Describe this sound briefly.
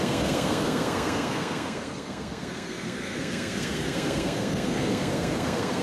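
Ocean surf breaking and washing up a sandy beach.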